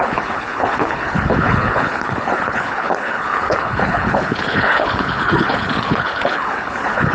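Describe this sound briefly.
Walking footsteps and handheld-camera bumps, irregular low thumps, on a wet stone path and stone stairs, over a steady outdoor background hiss of light rain.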